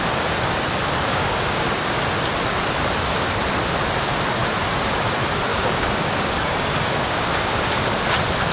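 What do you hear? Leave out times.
Steady rushing of a fast-flowing river over a rocky bed, with wind buffeting the microphone.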